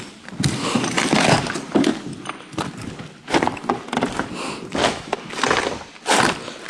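Footsteps crunching and scuffing over scattered debris and trash on a floor, with uneven knocks and clatters as things underfoot are kicked or shifted.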